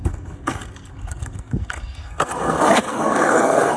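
Skateboard dropping in on a rough concrete bank: a few light clicks, then a sharp clack about two and a half seconds in as the wheels hit the slope. The wheels then roll loudly over the rough concrete for about a second and a half, stopping near the end.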